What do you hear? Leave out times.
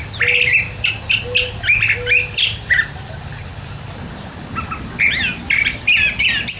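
Curve-billed thrasher singing.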